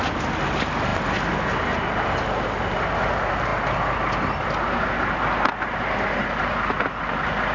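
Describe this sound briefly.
Skateboard wheels rolling on wet asphalt, a steady rushing rumble.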